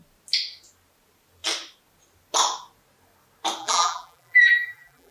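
African grey parrot making a series of short, raspy squawks and clicky sounds, about one a second, with a brief whistle near the end.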